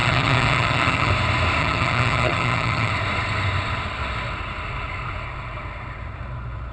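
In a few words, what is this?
car engine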